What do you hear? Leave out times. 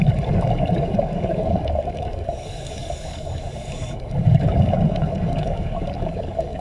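Scuba diver breathing through a regulator, heard underwater: a short inhale hiss.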